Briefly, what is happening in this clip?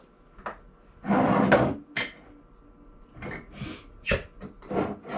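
Kitchenware being handled: scattered clinks and knocks of glass jars, a bowl and a blender jug.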